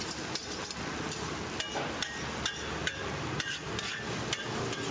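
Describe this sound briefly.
Metal spatula rapidly chopping and scraping egg on a flat iron griddle (tawa), a fast irregular clatter of metal striking metal.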